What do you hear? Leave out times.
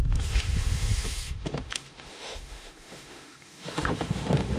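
Handling noise in a plastic kayak.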